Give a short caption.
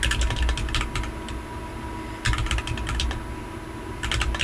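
Typing on a BM43 40% hot-swap mechanical keyboard fitted with Ms Piggy switches.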